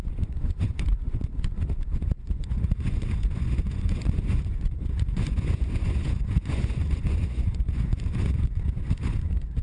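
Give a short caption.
Steady low rumble of wind and road noise from a moving vehicle, with no separate events standing out.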